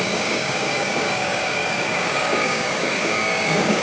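Steady low-level background hum and hiss with a few faint, unchanging high tones: room tone with no distinct events.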